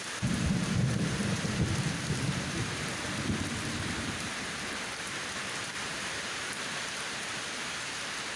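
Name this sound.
rain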